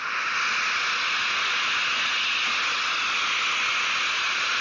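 A Festool Domino 700 joiner and its connected small Festool dust extractor switching on together: a loud, steady rushing noise that starts abruptly and holds level. The extractor, its container not emptied, is struggling with the pull, which the owner blames for it later cutting out.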